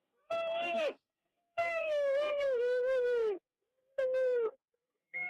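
Long howling calls in four drawn-out stretches, separated by silences. Each holds a wavering pitch that sags toward its end, and the last runs on past the end.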